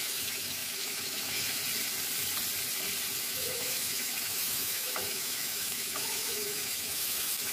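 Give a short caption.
Pangas (pangasius catfish) steaks shallow-frying in hot oil in a pan.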